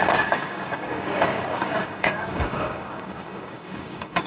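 Metal hand tool clinking and clicking against the parts of a scooter's open CVT: a cluster of clinks at the start, one sharp click about two seconds in, and a quick run of clicks near the end.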